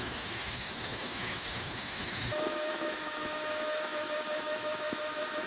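Titan 140-bar electric pressure washer with an 1800 W universal motor spraying a high-pressure jet onto paving slabs. A loud hiss of the jet runs with the hum of the motor and pump, then drops abruptly about two and a half seconds in to a quieter hiss with a steady whine.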